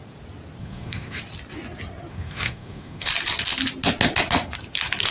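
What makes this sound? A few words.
plastic wrapper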